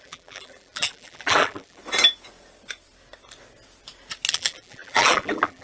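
Metal enclosure-frame tubes clinking and knocking as they are fitted together end to end and laid down on a wooden workbench. The clinks are scattered and sharp, the loudest about one and a half seconds in and twice near the end.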